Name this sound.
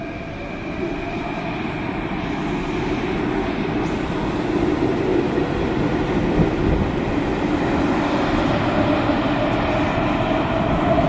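subway train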